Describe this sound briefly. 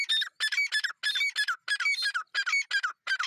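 Grey francolin calling.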